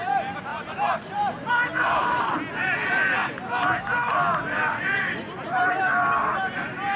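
Several voices at a soccer match shouting and calling out over one another, with low crowd chatter behind.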